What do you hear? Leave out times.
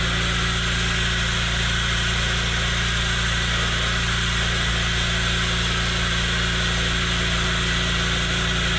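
Pressure washer running, its jet spraying steadily onto grimy, algae-covered stone paving slabs to strip the dirt off, with the machine's steady hum underneath.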